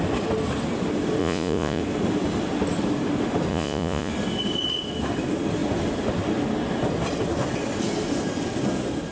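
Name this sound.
train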